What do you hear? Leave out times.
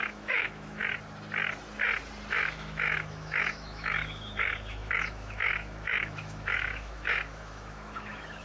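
Tufted duck calls.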